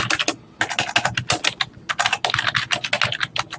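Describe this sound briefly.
Typing on a computer keyboard.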